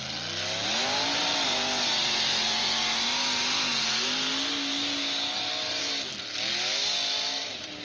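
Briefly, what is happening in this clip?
Doodlebug pulling tractor's engine revving hard as it drags a weighted pulling sled.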